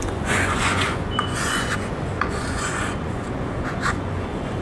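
Chalk and cloth rubbing on a small school slate: scratchy strokes of writing and wiping, with a brief squeak and two sharp taps about a second apart.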